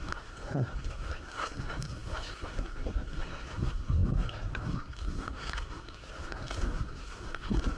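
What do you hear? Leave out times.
Footsteps walking steadily along a dry grassy path, in an uneven run of soft steps.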